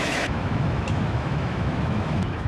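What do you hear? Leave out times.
Water running over the rim of a shallow reflecting pool.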